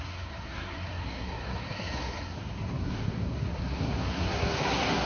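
Sea waves washing onto the beach, with wind buffeting the microphone; the wash builds toward a louder breaking wave near the end.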